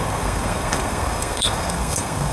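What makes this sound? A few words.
bird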